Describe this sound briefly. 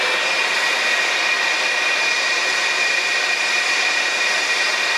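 The twin J79 turbojets of a parked F-4EJ Phantom II idling with a steady high whine over a rushing hiss.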